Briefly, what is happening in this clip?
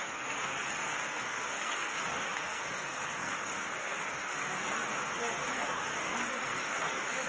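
Hailstorm: heavy rain mixed with small hailstones falling steadily on a dirt road, a dense, even hiss.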